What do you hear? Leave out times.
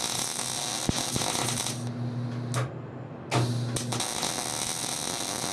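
Wire-feed (MIG) welding arc crackling as a steel cross tube is welded onto the rod end of a hydraulic cylinder. A few short stuttering starts come first.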